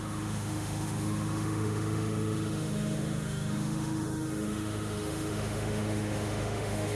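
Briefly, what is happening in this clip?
Troy-Bilt TB200 self-propelled mower's small gasoline engine running steadily while mowing grass.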